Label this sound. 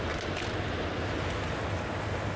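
zip tie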